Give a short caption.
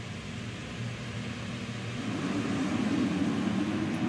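250cc motocross bikes racing past, engines revving and dropping as the riders work the throttle and shift.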